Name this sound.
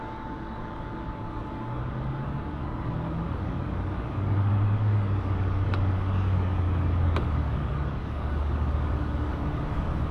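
car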